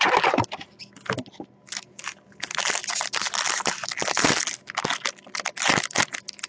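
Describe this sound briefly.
Hockey card packs being torn open and handled: wrappers and cardboard crinkling and crackling in irregular bursts, with sharp clicks between.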